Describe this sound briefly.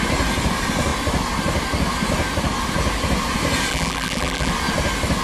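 Tejas Rajdhani Express's LHB coaches passing at speed, a loud rumble with rapid clatter of wheels on rail.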